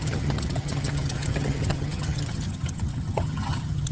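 Irregular small ticks and pops over a low, steady rumble: light drizzle pattering on a camp tarp mixed with a wet campfire crackling.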